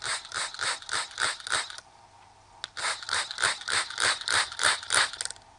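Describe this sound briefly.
A quail dust-bathing in carpet.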